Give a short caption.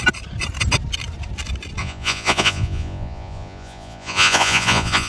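Angle grinder cutting a notch in a clay roof tile to clear a solar roof hook, running in several passes with short pauses and a steady high whine.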